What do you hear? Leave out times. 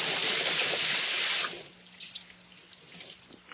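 Whizbang tub-style chicken plucker running, a scalded chicken thrashing against its rubber fingers under a water spray.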